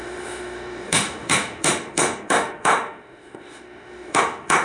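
Hammer blows flattening the end of a copper pipe into a wedge. Six quick metallic strikes, about three a second, then a pause of over a second and three more near the end.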